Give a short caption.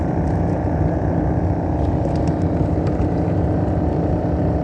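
A motor engine running steadily at an even pitch, a low steady hum with no speech over it.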